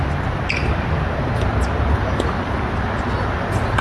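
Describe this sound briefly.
Tennis balls being struck with racquets.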